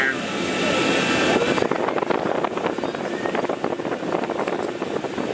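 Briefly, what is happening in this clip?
Murmured passenger voices over a steady low hum inside a submarine cabin.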